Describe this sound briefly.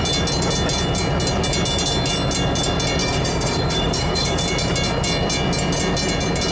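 Railroad crossing signal bells ringing steadily while a slow switching train moves through the crossing.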